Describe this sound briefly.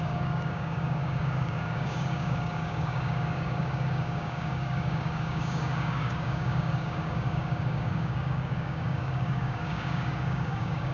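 Claas Jaguar 970 forage harvester with its MAN V8 engine running steadily under load while chopping sorghum.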